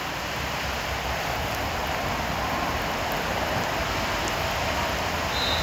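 Steady outdoor background noise, an even hiss with no distinct events, and a faint short high tone near the end.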